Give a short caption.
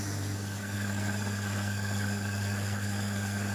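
Atta chakki stone flour mill running steadily while wheat grain is fed into its grinding stones: a constant machine hum with a strong low drone.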